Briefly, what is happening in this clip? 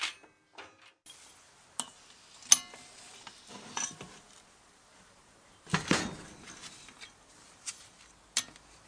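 Power drill with a socket spinning out the cylinder head bolts of a small Briggs & Stratton engine. It runs in short bursts.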